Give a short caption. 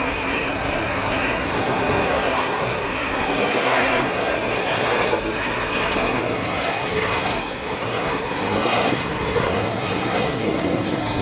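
Boeing 767 freighter's twin jet engines at takeoff thrust during the takeoff roll and rotation.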